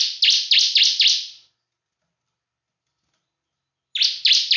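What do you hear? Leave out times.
Bar-winged prinia (ciblek) singing.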